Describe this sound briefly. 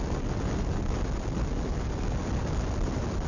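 Steady wind rush on a helmet-mounted camera's microphone, with a motorcycle's engine and road noise underneath, from a touring motorcycle riding at speed.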